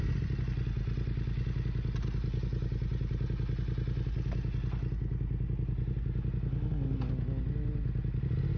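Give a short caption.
BMW F900R's parallel-twin engine running while riding, a steady engine note over a constant rush of noise.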